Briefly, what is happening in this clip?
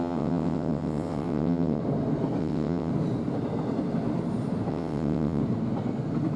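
Double-stack intermodal freight train rolling past, a steady rumble of loaded well cars on the rails, with short high-pitched wheel squeals now and then.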